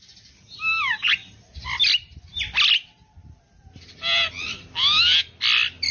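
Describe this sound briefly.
Javan myna (jalak kebo) singing: loud whistles and sweeping notes.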